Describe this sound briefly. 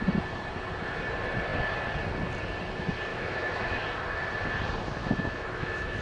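F-4EJ Kai Phantom's J79 turbojet engines running at ground idle: a steady low rumble under a steady high whine.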